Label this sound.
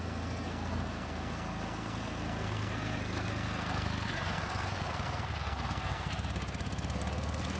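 motorcycle engine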